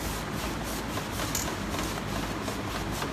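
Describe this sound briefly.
Paintbrush stroking chalk paint onto a wooden dresser.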